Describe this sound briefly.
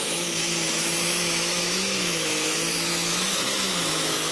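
Modified pulling tractor's engine at full throttle under load while it pulls the sled, with a high whine that climbs at the launch and holds steady.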